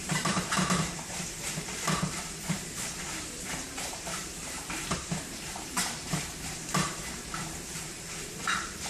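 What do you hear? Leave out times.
Metal tongs clicking and scraping against a small stovetop grill rack as dried chiles are turned over and over while they toast.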